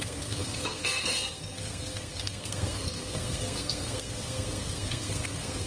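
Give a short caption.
Ginger strips and chopped garlic sizzling in hot oil in a wok, with a spatula stirring and scraping across the pan.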